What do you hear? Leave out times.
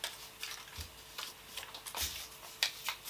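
Paper and plastic candy wrappers crinkling and clicking in the hands as a small box of wrapped chewing-candy sticks is handled, in irregular sharp crackles with a few soft knocks.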